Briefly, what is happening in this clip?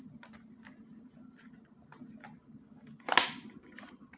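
Small clicks and taps of an SSD being unpacked from its retail box and handled.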